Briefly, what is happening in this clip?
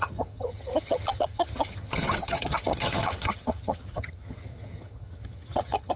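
Chickens clucking and squawking in runs of rapid calls while they are handled and loaded into a wire crate.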